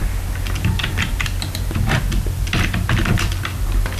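Computer keyboard typing: quick, irregular keystrokes as a line of PHP code is entered, over a low steady hum.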